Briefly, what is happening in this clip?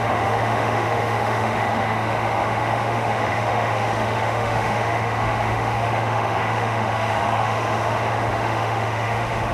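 Farm tractor's diesel engine running steadily under load while pulling a tine cultivator through soil.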